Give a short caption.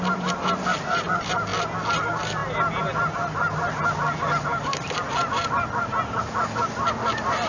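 Geese honking continually, many calls overlapping. Under them come clusters of sharp clicks and scrapes from a beaver's incisors gnawing through the wood of a branch.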